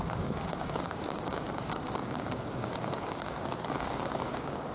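Heavy rain falling, with many drops striking close to the microphone as sharp, irregular ticks over a steady hiss.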